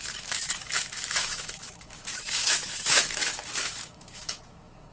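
Trading-card packaging being torn open and crinkled by hand, a run of crackling rustles that stops about four and a half seconds in.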